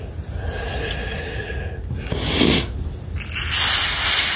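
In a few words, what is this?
aerosol spray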